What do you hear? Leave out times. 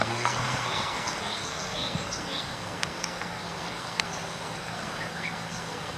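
Bird calls.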